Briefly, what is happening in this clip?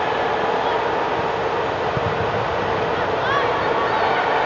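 Echoing ambience of an indoor football hall during a youth match: a steady hum under scattered distant shouts of children and adults on the pitch, with a few brief louder moments.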